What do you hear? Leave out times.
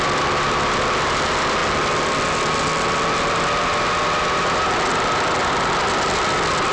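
Vehicle engine running steadily under a loud, constant rush of wind and road noise on the microphone, its pitch drifting gently up and down through the bends.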